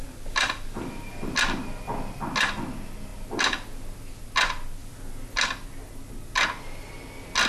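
Quartz wall clock ticking, one sharp tick a second, over a faint low hum.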